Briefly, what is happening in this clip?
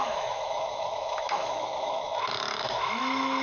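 Small electric gear motors of an RC crane truck whining steadily as the crane arm is moved.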